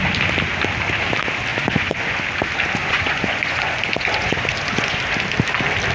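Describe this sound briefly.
Hailstorm: a steady hiss of hailstones pelting the ground, broken by many irregular sharp clicks of single stones striking hard surfaces.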